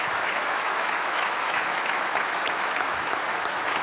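Large audience applauding steadily in an auditorium, many hands clapping together with a few sharper individual claps standing out.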